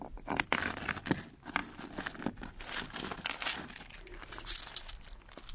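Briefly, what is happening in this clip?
Pieces of glassy copper slag clinking and crunching.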